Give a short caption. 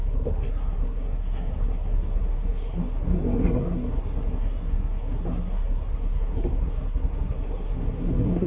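Alexander Dennis Enviro500 MMC double-deck bus idling while held in traffic, heard inside on the upper deck.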